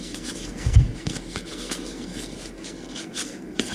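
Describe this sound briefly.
Gypsy Queen baseball cards being handled and flipped through by hand: faint rustling with many small clicks of card stock.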